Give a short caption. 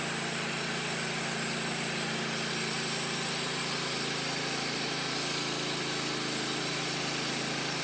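Woodland Mills HM130MAX bandsaw sawmill running steadily on its gas engine as the band blade cuts lengthwise through a small log.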